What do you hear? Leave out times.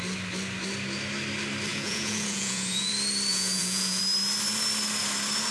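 Turbocharged diesel engine of a Case IH Limited Pro Stock pulling tractor running at full throttle while pulling the sled.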